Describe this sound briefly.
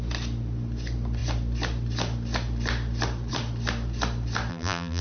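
Tarot deck being shuffled overhand by hand.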